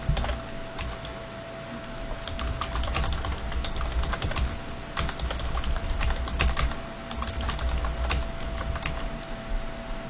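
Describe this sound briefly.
Typing on a computer keyboard: irregular clicks of keys, with a faint steady hum underneath.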